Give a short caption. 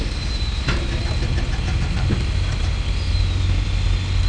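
An engine running steadily with a low rumble and a thin, steady high whine.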